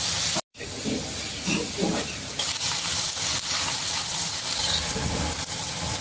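Vegetables sizzling in a hot wok as they are stir-fried. The sizzle cuts out for an instant about half a second in, then carries on.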